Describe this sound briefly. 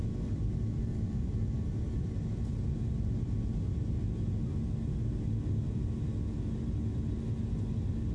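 Cabin noise of a Boeing 737-800 at take-off thrust, its CFM56-7B turbofans running with a steady low rumble and several steady hums through the take-off roll and initial climb.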